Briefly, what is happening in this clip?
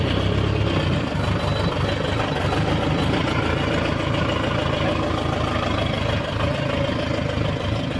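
Diesel engines of a Sonalika DI 60 4WD tractor and a Terex backhoe loader running together at close range.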